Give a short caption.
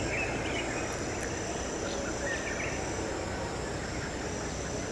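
Forest ambience: a steady high-pitched insect drone with a regular pulsing chirr over it, and scattered short bird chirps.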